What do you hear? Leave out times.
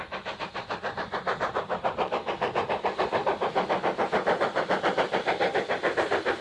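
BR Standard Class 4MT 4-6-0 steam locomotive No. 75014 passing under steam.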